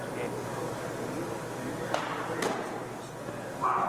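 Indistinct murmur of voices over a steady low hum, with two sharp knocks a little over two seconds in, about half a second apart.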